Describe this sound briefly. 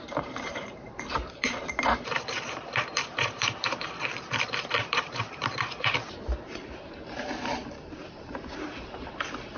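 Breakfast eating sounds: a spoon clinking and scraping in a glass cup of yogurt, a fork tapping on a ceramic plate, and chewing of crisp apple pieces, heard as scattered, irregular clicks and taps.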